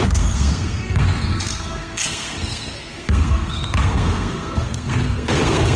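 Basketballs bouncing on a gym floor during dribbling drills: irregular thuds, the loudest about three seconds in, with short high squeaks between them.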